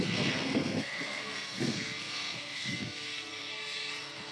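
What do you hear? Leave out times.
700-size radio-controlled helicopter flying aerobatics, its engine and rotor whine rising and falling in pitch as it swoops.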